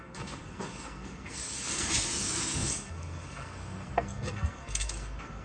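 Kitchen work sounds: a rush of hissing noise lasting about a second and a half, then a few light clicks and knocks.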